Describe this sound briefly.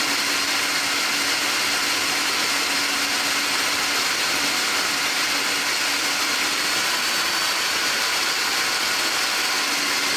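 Power drill running steadily under load, boring out the rivet that holds the front lower ball joint to the suspension arm of an MG F / MG TF.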